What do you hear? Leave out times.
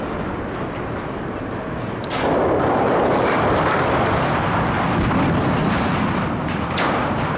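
Linear shaped charges on the steel legs of a 120-foot water tower go off with a sudden sharp blast.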